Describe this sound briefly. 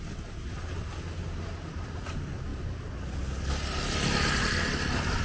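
Roadside traffic.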